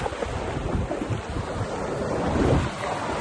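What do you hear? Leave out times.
Small surf waves breaking and washing over sand in shallow water, a steady rushing wash. Wind noise on the microphone, with a few low thumps at irregular moments.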